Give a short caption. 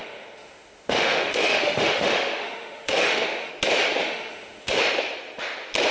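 A shot timer's start beep.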